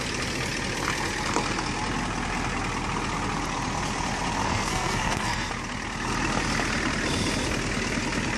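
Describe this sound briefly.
Engine of a Ford Econoline ambulance running steadily as the van is manoeuvred back and forth to park.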